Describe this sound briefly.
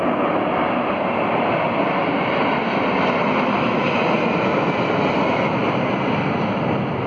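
A Boeing 747-400's four jet engines at takeoff power as the airliner climbs out and passes overhead: a loud, rushing roar.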